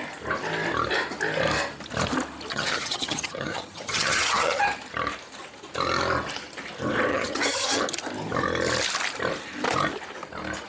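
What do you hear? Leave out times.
A pen of fattening pigs eating a wet mash of cooked sweet-potato vines and corn bran from a trough, in uneven bursts of noisy feeding sounds.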